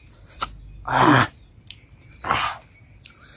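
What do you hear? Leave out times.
Close-up eating sounds of chicken curry being eaten by hand: wet chewing with a run of short mouth clicks and lip smacks.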